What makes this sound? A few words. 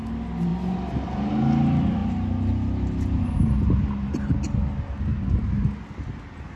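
car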